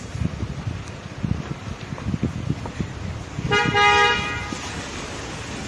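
A car horn honks once, briefly, about three and a half seconds in, over the low rumble of street traffic.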